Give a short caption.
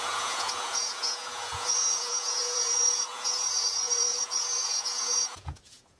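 Bosch router running and cutting a bow-tie recess into a mesquite slab, guided along an acrylic template, a steady whine over the cutting noise.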